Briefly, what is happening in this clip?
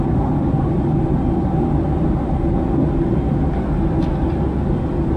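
Steady airliner cabin drone at cruise: engine and airflow rumble with a low hum.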